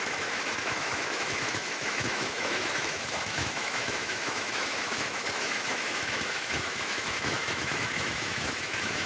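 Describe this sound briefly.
Heavy rain mixed with large hailstones, about an inch across, pelting muddy ground and nearby roofs: a steady, dense hiss of countless small impacts.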